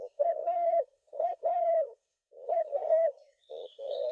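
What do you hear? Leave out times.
Spotted dove (terkukur) cooing.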